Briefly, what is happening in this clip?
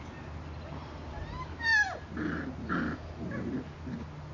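Young puppies yelping and squealing at play.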